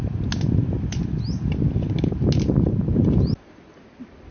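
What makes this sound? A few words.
wind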